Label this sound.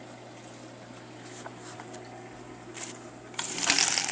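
window blinds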